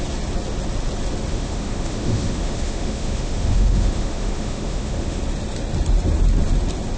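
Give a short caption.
Inside a moving car's cabin in heavy rain: a steady low rumble of tyres on the wet road mixed with rain noise.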